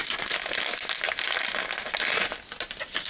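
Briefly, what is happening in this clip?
Paper wrapping crinkling and rustling as it is handled and pulled open by hand to free an earphone cable.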